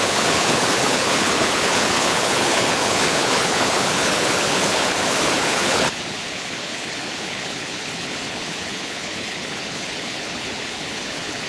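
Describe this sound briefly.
Steady rushing of water from a rocky mountain stream tumbling over boulders in small cascades.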